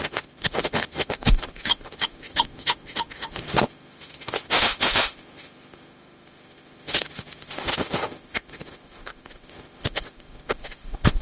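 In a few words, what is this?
metal pick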